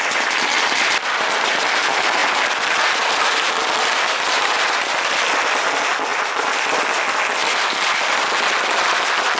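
A string of firecrackers going off in one unbroken, rapid crackle of small bangs.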